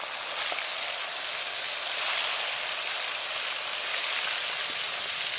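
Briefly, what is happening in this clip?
Pieces of stingray sizzling loudly as they fry in hot mustard oil in a kadai. The sizzle is steady.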